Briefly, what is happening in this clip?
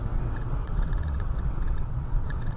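A motor vehicle running on the road.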